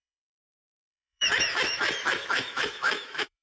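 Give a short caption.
Kitten mewing in quick, high-pitched squeaks that run together like laughter, in three bursts.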